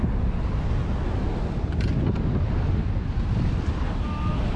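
Ocean surf washing ashore with wind buffeting the microphone, a steady rushing noise strongest in the low end, with two faint clicks about two seconds in.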